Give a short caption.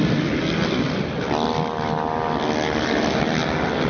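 A pack of racing quad bikes (ATVs) running around a dirt oval, their engines revving up and down as they accelerate and back off for the turns.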